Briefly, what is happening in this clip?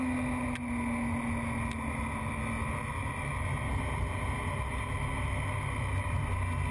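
Racing motorcycle heard from its own onboard camera at speed: the engine's pitch climbs and drops again and again as it revs up and shifts through corners and straights, over a steady loud rumble.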